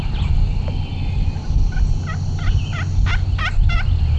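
Wild turkey gobbling: a quick run of wavering calls about halfway through, over a steady low rumble.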